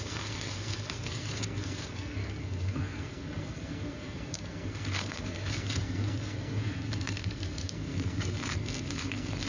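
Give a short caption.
Plastic bubble wrap crinkling and crackling in irregular bursts as it is pulled and unwrapped by hand, over a steady low background hum.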